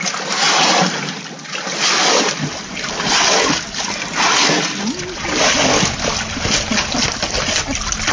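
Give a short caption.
Water splashing and churning at the surface around a scuba diver cleaning a boat hull, a busy, uneven run of splashes.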